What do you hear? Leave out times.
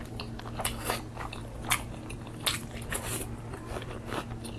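Close-miked chewing of a handful of rice and butter chicken masala eaten by hand: continuous chewing with many short, sharp mouth clicks and lip smacks.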